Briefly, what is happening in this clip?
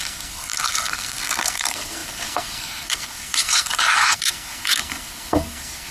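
Spoon scraping against a dish of oatmeal in a run of short, irregular strokes.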